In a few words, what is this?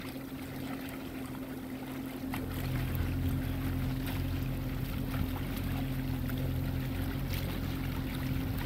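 boat engine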